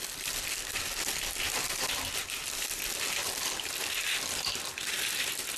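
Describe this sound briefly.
Plastic bag crinkling as small plastic bottles and caps are pulled out and handled, with light clicks of plastic set down on the table.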